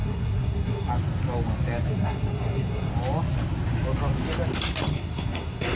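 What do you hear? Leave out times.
Indistinct voices in the background over a steady low rumble.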